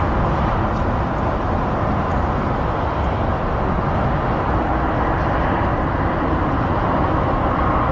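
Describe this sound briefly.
Steady wash of distant motorway traffic: tyre and engine noise from many vehicles blended together over a low rumble.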